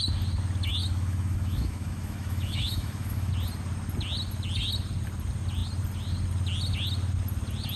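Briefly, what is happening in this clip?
Night outdoor ambience: a steady low hum under a thin high insect tone.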